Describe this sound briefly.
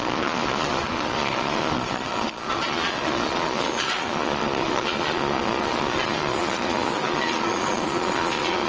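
Commercial tortilla machine running, with its masa hopper, press rollers and conveyor oven: a steady mechanical clatter with a constant whine.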